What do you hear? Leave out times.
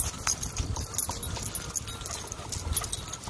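Wind rumbling on the microphone, with irregular clicks and rattles, as an electric unicycle rolls over bumpy grass.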